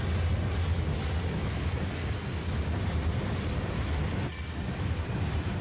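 Norfolk Southern manifest freight train rolling past: steady rumble and clatter of steel wheels on the rails as hopper cars and then tank cars go by, with a brief dip in the rumble about four seconds in.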